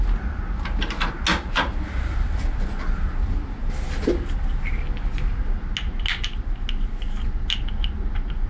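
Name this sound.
gears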